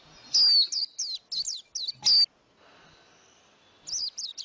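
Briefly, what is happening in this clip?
White-eyes (vành khuyên) giving their flock-gathering call: rapid high twittering chirps.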